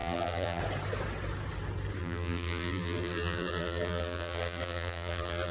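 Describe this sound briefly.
Small waves washing onto a sandy shore.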